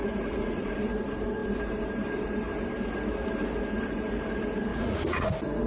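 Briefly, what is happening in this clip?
Electric pottery wheel running steadily while a loop trimming tool scrapes leather-hard clay inside the foot ring of an upturned bowl, peeling off shavings.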